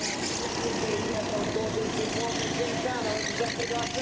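Racing kart engines running as karts go past through a corner. The engine note wavers in pitch as the drivers work the throttle, with a voice heard under it.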